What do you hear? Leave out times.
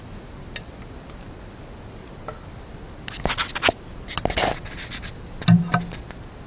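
Steady high-pitched insect chirring.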